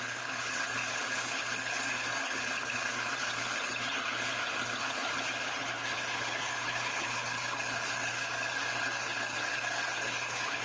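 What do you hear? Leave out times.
Motor-driven aluminium meat grinder running steadily while it extrudes soft white strands through its plate.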